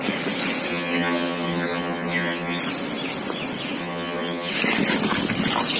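Insects calling in a steady, high-pitched pulsing chorus, with one sharp click about four and a half seconds in.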